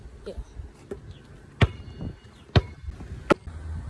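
Basketball dribbled on asphalt: three sharp bounces a little under a second apart, the last slightly quicker.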